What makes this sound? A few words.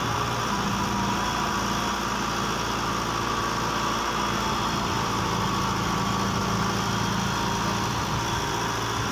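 excavator engine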